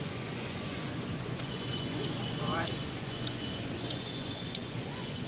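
Steady background noise with a faint voice heard briefly about halfway through, and a few small clicks.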